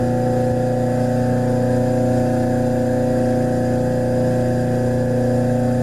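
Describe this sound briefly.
Cement-mixer motor running steadily, belt-driving a sanding disc, while a steel spindle gouge is sharpened against the 120-grit sandpaper on the disc with a hissing grind.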